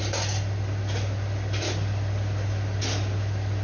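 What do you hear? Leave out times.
A stainless steel pot of water spinach boiling on the stove: a steady low hum with scattered clicks, pops and metallic clinks from the pot.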